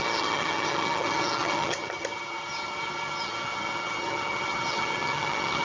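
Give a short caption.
Fan motor on a variable-frequency drive run at a very low output frequency: a steady electric hum and whine with several held tones over a soft rushing.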